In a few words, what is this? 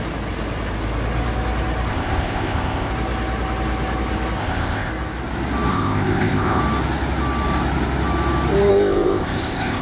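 reversing alarm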